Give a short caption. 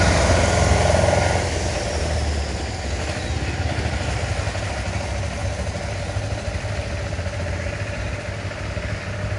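Steady low rumble of outdoor background noise.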